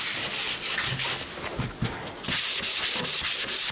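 A grey sanding sponge rubbed by hand back and forth over a primed car panel, dry-sanding the autolevel primer with a rapid, rhythmic scratchy hiss. The strokes pause briefly about halfway through, then resume louder and quicker.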